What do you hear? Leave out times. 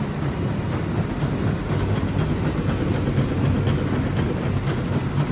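A San Francisco cable car running past on its rails.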